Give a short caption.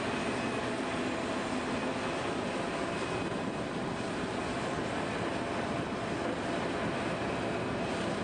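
Liebherr 974B hydraulic excavator at work: its large diesel engine runs steadily under load, with a whining tone over the engine noise.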